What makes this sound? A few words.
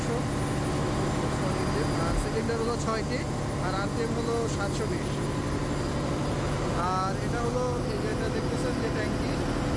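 marine diesel engine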